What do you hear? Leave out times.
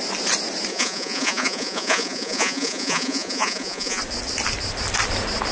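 A steady, high-pitched chorus of insects chirring in coastal scrub, with scattered light clicks over it.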